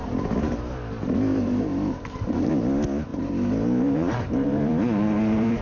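Dirt bike engine revving up and falling back again and again as the rider works the throttle along a rough trail.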